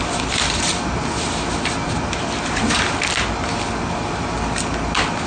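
A few light clicks and taps of a clear plastic French curve ruler and marker being handled on pattern paper, with a brief paper rustle around the middle; the sharpest click comes near the end.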